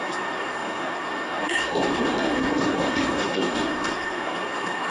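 A metal fork clinks sharply on a ceramic plate once, with a short ring, followed by about two seconds of irregular soft knocks and rustles.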